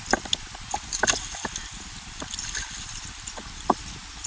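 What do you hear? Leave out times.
Small waves lapping and slapping against a kayak's hull right by the microphone.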